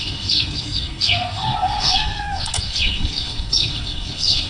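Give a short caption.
Small birds chirping in quick, high repeated notes throughout, with a few lower drawn-out bird calls.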